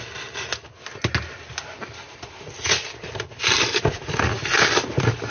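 Cardboard shipping box being cut and pulled open by hand: glued flaps and tape tearing, with irregular scraping and rustling of cardboard that gets louder and busier in the second half.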